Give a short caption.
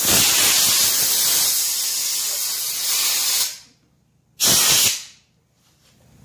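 Compressed air hissing from a shop air-hose blow gun, blowing dirt and debris off a small generator engine.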